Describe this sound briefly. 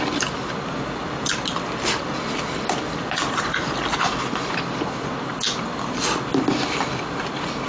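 Close-miked chewing of mouthfuls of stir-fried pork (duruchigi), with irregular short wet clicks and smacks spread through.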